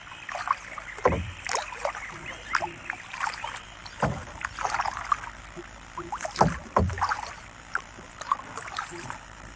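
Kayak paddling: a double-bladed paddle dipping into calm water, with trickling drips and small splashes and a few louder strokes about three seconds apart.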